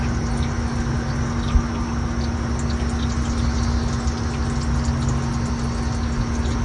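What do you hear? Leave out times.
Rainwater running and dripping as a thunderstorm ends, with scattered small drips, over a steady low hum.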